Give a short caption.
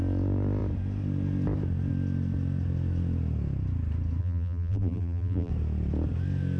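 Benelli RNX 125 motorcycle engine running through a replica Akrapovic aftermarket exhaust while ridden, the revs rising and dropping again and again.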